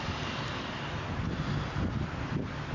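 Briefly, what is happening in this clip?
Wind buffeting the camera microphone in irregular gusts, a loud low rumble that rises and falls throughout.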